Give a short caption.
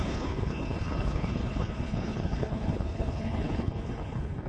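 Racing kart engine at race pace, heard on board.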